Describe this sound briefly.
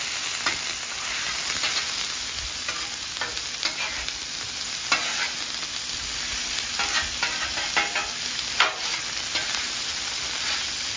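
Chopped onion, bell pepper, okra, celery and sliced andouille sausage sizzling in butter on a Blackstone steel flat-top griddle, with a metal spatula scraping and tapping on the cooktop several times as the food is tossed.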